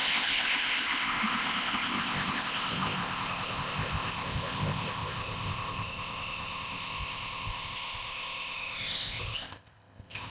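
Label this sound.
ice auger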